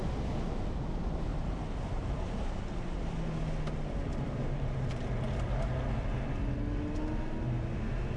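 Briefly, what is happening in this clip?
Honda Civic's engine on track at speed, heard inside the cabin.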